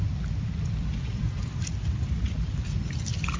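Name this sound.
monkey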